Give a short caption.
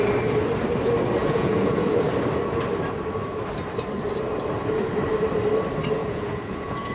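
Passenger coaches of a steam-hauled train rolling past, their steel wheels clicking over the rail joints with a steady high squeal from the wheels.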